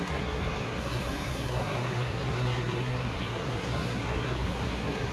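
Steady low rumble and hiss of airport terminal background noise.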